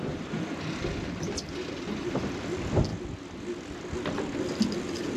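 A motorboat's engine running under way, a steady low drone mixed with wind and water rushing past the hull, with a sharp knock about three seconds in.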